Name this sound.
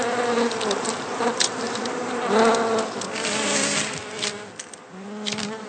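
honeybee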